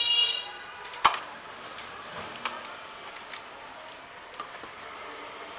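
A short high-pitched squeal, then one sharp knock, then a run of soft taps and clicks as pieces of raw hilsa fish are handled and dropped into a large bowl on a hard floor.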